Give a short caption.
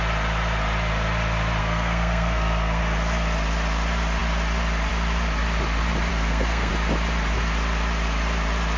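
2006 Kawasaki Ninja ZX-6R 636's inline-four engine idling steadily.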